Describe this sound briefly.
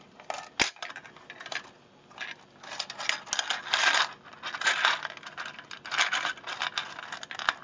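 A ring of keys jangling and clicking against a fire alarm pull station as a key is worked in its reset lock.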